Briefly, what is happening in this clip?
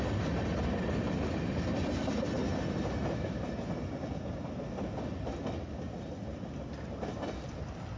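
Freight train of covered hopper cars rolling past at close range: steady rumble and clickety-clack of steel wheels on the rails, with a few sharp clicks.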